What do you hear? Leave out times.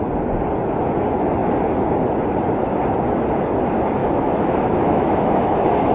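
Ocean surf washing through the shallows in a steady rush, mixed with wind on the microphone.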